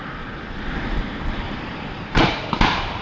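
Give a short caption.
Aerial fireworks shells bursting overhead: about a dozen sharp booms at irregular intervals, some in quick pairs, each trailing off in a fading echo.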